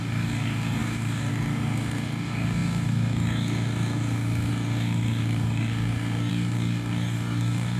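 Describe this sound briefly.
Antique farm tractor engine running loudly at a steady, even speed, its low note holding almost unchanged.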